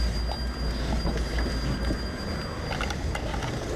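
Car engine running at low revs, a steady low rumble that eases a little about halfway through, with a few light knocks and clicks.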